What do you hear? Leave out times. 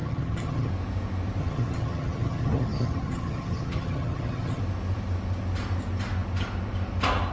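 Excavator's diesel engine running steadily, heard from inside the operator's cab.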